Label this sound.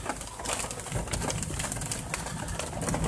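thunder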